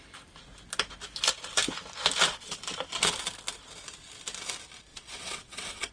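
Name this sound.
tape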